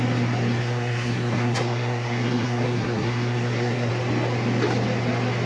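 Steady low hum and fan hiss from a running computer's cooling fans, with two faint light ticks about one and a half and four and a half seconds in.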